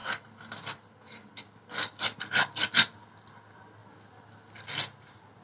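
A catfish's skin and flesh being sliced on a boti, a fixed upright curved blade, as the fish is pushed and pulled against the edge: short rasping strokes, a quick run of them about one and a half to two and a half seconds in and one more near the end.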